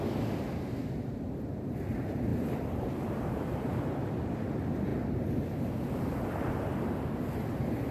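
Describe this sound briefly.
Small waves breaking and washing up a sandy beach.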